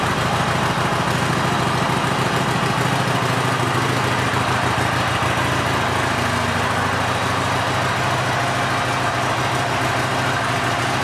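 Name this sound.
motorcycle engine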